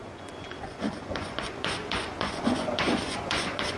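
Chalk writing on a chalkboard: a run of sharp taps and short scratches as characters are written, starting about a second in.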